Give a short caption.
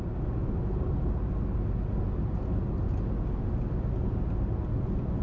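Steady low road rumble inside a car's cabin while driving: tyre and engine noise at an even level.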